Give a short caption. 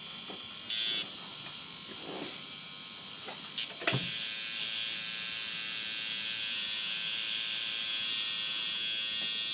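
Tattoo machine buzzing as the needle works into skin, running in bursts.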